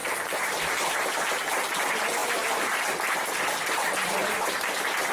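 Steady applause from a concert audience.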